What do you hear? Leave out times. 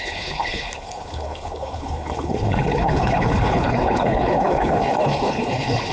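A scuba diver's regulator heard underwater.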